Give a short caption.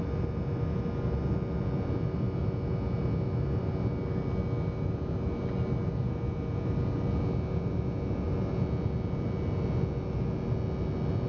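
Steady cabin roar of an Embraer 190 in flight, heard from a window seat beside the wing. The deep rumble of its GE CF34-10E turbofan engines and the rush of air carry a few steady engine tones above them.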